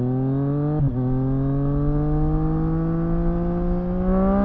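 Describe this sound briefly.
2024 Triumph Street Triple RS's 765 cc inline-three engine running through a Zard titanium exhaust while riding.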